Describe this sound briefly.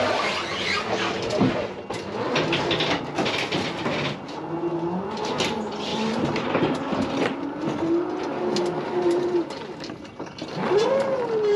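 Electric drive motors of a Toro GrandStand Revolution battery stand-on mower whining as it drives down off a trailer ramp, the whine wavering up and down in pitch. Repeated knocks and rattles come from the machine and the ramp throughout.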